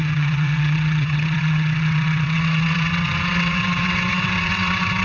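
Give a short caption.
IAME Leopard 125cc two-stroke kart engine running hard at racing speed, heard onboard.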